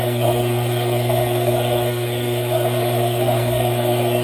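Sherline benchtop metal lathe running steadily at high speed with a constant hum, while a hand file held against the spinning brass rod cuts into it with a soft, uneven scraping.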